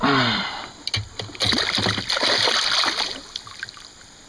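A hooked bass thrashing and splashing at the surface as it is reeled in to the kayak, for about two seconds in the middle. A brief pitched sound comes right at the start.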